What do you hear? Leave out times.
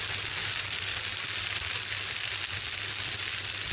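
Fish frying on a hot flat-top grill: a steady sizzle with fine crackling throughout.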